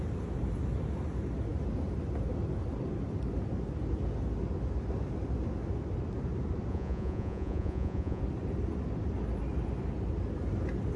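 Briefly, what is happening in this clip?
Metro station escalator running during a long ride down: a steady low rumble with no distinct knocks or changes.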